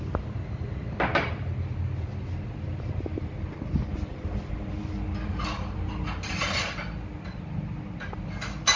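Occasional clinks and scrapes of plates and cutlery, the sharpest about a second in and again near the end, over a low steady hum.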